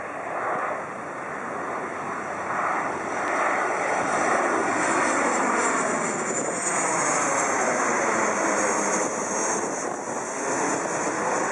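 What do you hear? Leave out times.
Boeing 737 jet engines on landing approach, passing low directly overhead. The engine noise swells as the plane nears and is loudest while it is overhead. A high whine falls in pitch as it passes, and the noise eases a little as the plane moves away.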